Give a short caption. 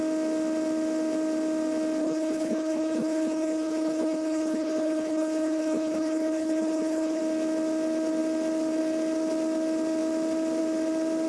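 Cessna 172N's four-cylinder Lycoming O-320 engine and two-blade propeller droning steadily in cruise flight, one unchanging tone with higher overtones. Heard from a camera outside the fuselage, with wind rushing past it.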